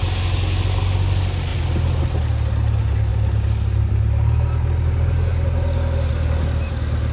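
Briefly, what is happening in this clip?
Heavy diesel engine running loudly.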